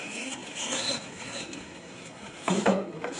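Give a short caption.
A radio-controlled monster truck's motor whining, rising and falling with the throttle, with tyre squeal.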